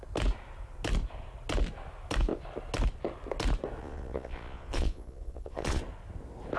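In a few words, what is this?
pistol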